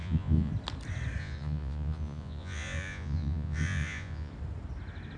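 Crows cawing, about five harsh caws spaced roughly a second apart, the two loudest near the middle, over a low rumble.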